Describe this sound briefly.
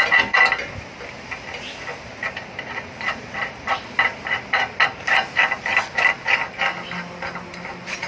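Metal clanks and clicks from the roller chain and sprocket of a mobile concrete block machine being worked by hand.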